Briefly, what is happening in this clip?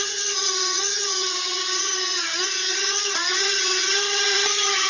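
Petrol chainsaw running at full throttle while cutting into a tree trunk, its pitch dipping briefly several times as the chain bites into the wood.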